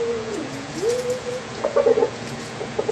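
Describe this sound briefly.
Gamefowl clucking in a cage.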